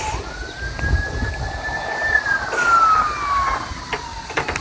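Emergency-vehicle siren wailing: one tone that jumps up, climbs slowly for about two seconds, then slides down for about two seconds before jumping back up near the end.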